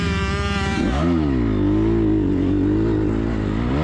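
Motocross bike engine heard from the rider's onboard camera while racing on a dirt track. The note is high at first, drops sharply about a second in as the throttle comes off, climbs back and holds, then dips again near the end.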